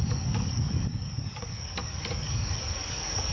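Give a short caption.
Uneven low rumble of wind buffeting the microphone, over a steady high-pitched insect drone, with a few faint clicks.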